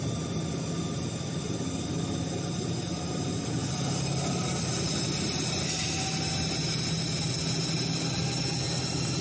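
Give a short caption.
HS1300 film slitter rewinder running, a steady mechanical hum and whine from its rollers and drives as slit plastic film winds onto the rewind shafts.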